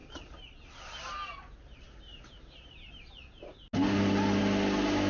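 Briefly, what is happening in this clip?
Chickens clucking and flapping, with irregular sharp knocks and scuffles.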